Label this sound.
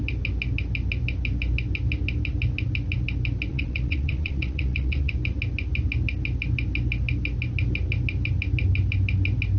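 watch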